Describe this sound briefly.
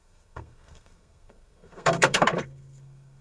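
Irregular workshop handling sounds: pieces of pallet wood and tools knocked, set down and rubbed.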